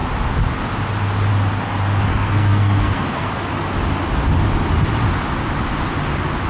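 Outdoor road-traffic noise with low wind rumble on the microphone. A low steady hum, such as a vehicle engine, sounds from about a second in for about two seconds.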